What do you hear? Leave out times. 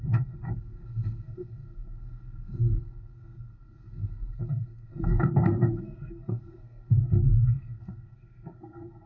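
Olson 25 sailboat under sail.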